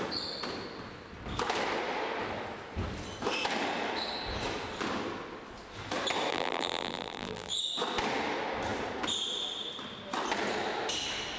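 Squash rally: the ball smacking off rackets and the court walls in quick, irregular strikes that ring in a reverberant hall, with short high sneaker squeaks on the wooden floor between shots.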